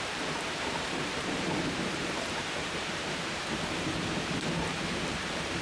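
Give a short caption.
Steady heavy rain.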